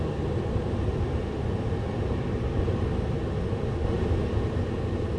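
Ford pickup truck idling, a steady low rumble heard from inside the closed cab.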